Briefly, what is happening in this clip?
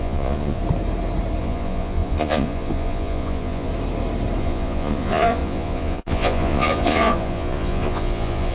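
Jeep Wrangler JK's engine running steadily at low revs as it crawls up a steep dirt climb in four-wheel-drive low.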